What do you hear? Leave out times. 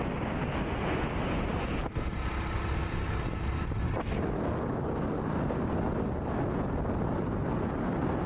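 Motorcycle riding at road speed: its engine and the wind blend into a steady rush.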